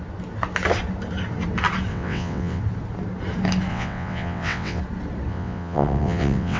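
Glossy pages of a thick photobook being turned by hand: short paper rustles and flicks at irregular intervals, with a longer rustle about five and a half seconds in, over a faint steady low hum.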